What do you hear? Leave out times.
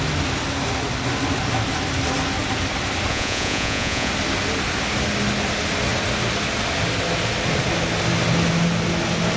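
Model trains running on the layout.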